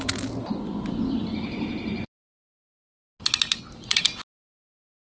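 Small clusters of quick, sharp clicks from crimp-on wire connectors and a crimping tool being handled, over a faint low hum, with stretches of dead silence between.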